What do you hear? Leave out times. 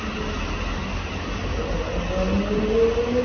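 JR 205 series electric commuter train running on the tracks with a steady low rumble.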